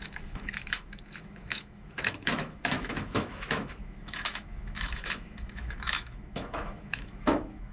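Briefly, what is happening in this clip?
Small plastic toy pieces clicking and tapping against a plastic Polly Pocket compact as they are pressed into place, in a quick irregular run of light clicks.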